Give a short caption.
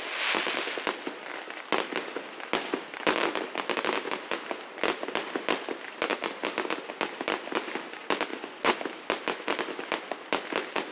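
Fireworks display.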